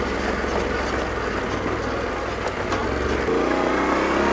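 Trail motorcycle engine running steadily in a low gear as the bike is ridden along a dirt track, with a steady low drone. About three and a half seconds in, the engine note changes and a clearer tone comes in.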